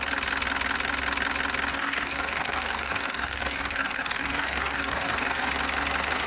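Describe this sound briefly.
GAZ-69's M-20 four-cylinder side-valve engine idling steadily and evenly while its carburettor idle is being adjusted.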